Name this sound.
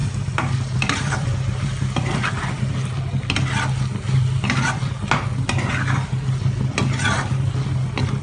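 spatula stirring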